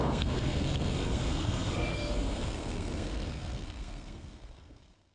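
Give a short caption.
Wind rushing over the microphone of a camera riding along on a gravel bike, a steady low rumble with a faint hiss.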